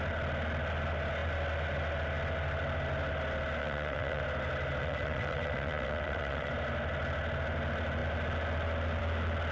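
Indian Vintage motorcycle's air-cooled V-twin engine running steadily at a constant road speed, picked up close by from the leg guard.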